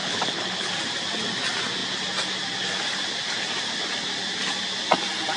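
Steady hissing outdoor forest ambience with a brighter high band and a faint low hum, broken by a few small clicks, with one sharper click about five seconds in.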